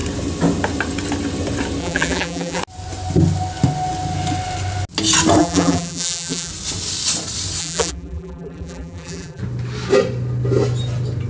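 Kitchen cooking sounds in short clips joined by abrupt cuts: food sizzling as it is stirred and scraped in a metal pan, with clinks of pots and utensils. The frying is loudest in the middle.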